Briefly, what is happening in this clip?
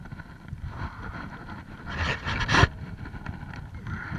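Choppy water slapping against the hull of a small fishing boat.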